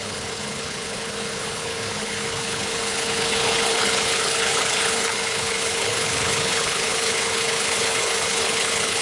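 Mazda 5's DOHC 16-valve four-cylinder petrol engine idling steadily with the bonnet open, a constant whine running through it. It grows louder about two and a half to three and a half seconds in and then holds steady.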